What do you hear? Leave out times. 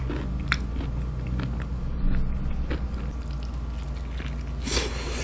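A person biting into crispy fried chicken coated in melted cheese sauce and chewing it, with short crunches and mouth clicks.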